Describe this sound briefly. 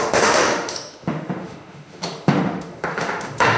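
Metal bar clamps clanking and knocking against each other and the bench as they are tightened onto glued bentwood rings.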